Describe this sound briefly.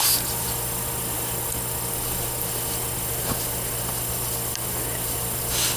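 Small dog stirring as she wakes from a nap.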